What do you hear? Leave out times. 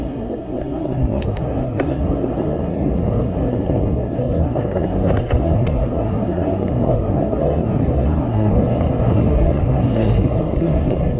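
Fat bike riding through snow: a steady low rolling noise from the wide tyres, with a few faint clicks.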